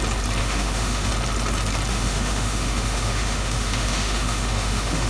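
A pot of Maggi noodles simmering faintly on a gas hob: a steady, quiet sizzle and bubbling over a low hum.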